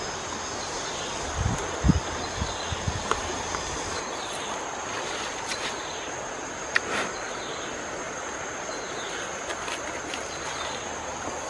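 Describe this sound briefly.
Insects trilling with a steady high-pitched buzz in the vegetation.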